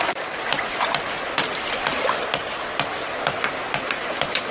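A series of sharp, short knocks at an uneven pace, about two or three a second, over the steady sound of a stream.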